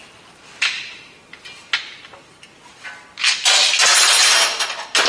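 Metal tube-bender parts clinking and knocking as they are handled in a plastic carrying case: a few sharp clinks with a short ring, then a louder stretch of rattling about three and a half seconds in, and more clicks near the end.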